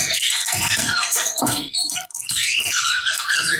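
Short squeaky chirps and twitters from a caged European goldfinch and canary, with wing flutter and a sharp click about a second in.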